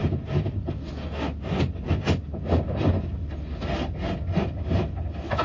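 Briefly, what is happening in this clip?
Stainless steel wire rope of a roller-furling headstay being worked through the long aluminium furler extrusion on a wooden bench.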